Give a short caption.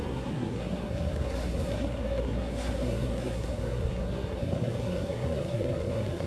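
A steady low hum over a faint rumble.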